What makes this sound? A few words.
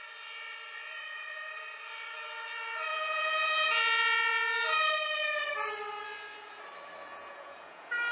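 fire engine siren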